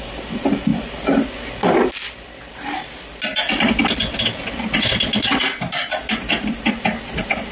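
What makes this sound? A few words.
microwave oven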